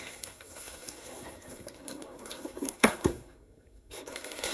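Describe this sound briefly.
Gift wrapping paper and a cardboard box being handled and opened: light rustling and small taps.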